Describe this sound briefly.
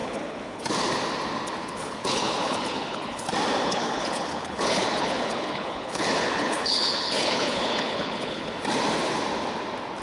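Tennis rally on an indoor court.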